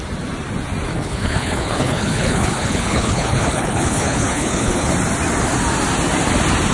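Ocean surf: waves breaking and whitewater churning, a steady rushing wash that swells gradually louder.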